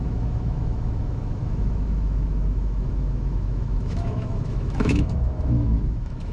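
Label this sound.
truck engine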